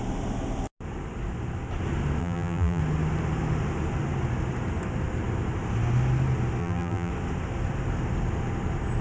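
Steady diesel rumble of fire engines running at a fire scene, with a low hum under broad noise. The sound cuts out abruptly twice.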